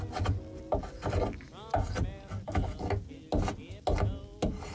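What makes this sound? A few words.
spokeshave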